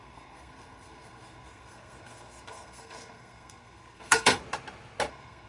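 Onion slices being pulled apart into rings by hand on a plate: faint light ticking and crackling at first, then a quick cluster of sharp clicks and knocks against the plate about four seconds in and one more a moment later.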